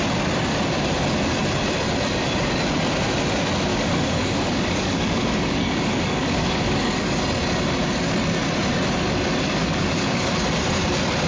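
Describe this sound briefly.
Covered hopper cars of a long freight train rolling past: a steady, unbroken rumble of steel wheels on rail, with faint ringing tones from the wheels over it.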